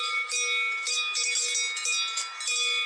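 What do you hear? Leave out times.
Metal bells worn by a flock of sheep clanging continuously as the animals mill around, with a dense jangle of strikes over several steady ringing bell tones.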